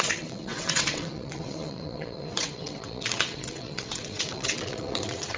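A plastic snack-bar wrapper crinkling in the hands in short scattered bursts, over a low steady hum.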